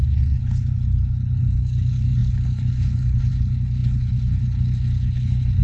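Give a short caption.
Steady low drone of an engine running, as from the generator of a floodlight tower, with a few faint knocks.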